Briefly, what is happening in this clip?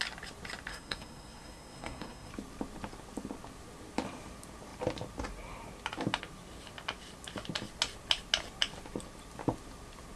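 Small irregular clicks and taps of metal screw assemblies being fitted into a clear acrylic Bitspower Summit REVO CPU water block, the parts knocking and rattling in the hands, in a few quick clusters.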